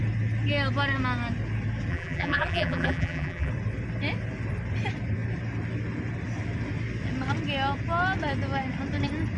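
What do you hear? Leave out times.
Steady low drone of a car running on the road, heard from inside the cabin, with voices talking now and then over it.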